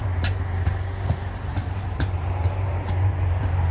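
Light, evenly spaced tapping, a little over two taps a second, over a steady low hum.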